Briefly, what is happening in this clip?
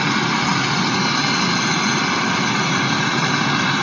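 Gas brazing torch flame hissing steadily as it heats a copper pipe joint on a freezer compressor to brazing heat.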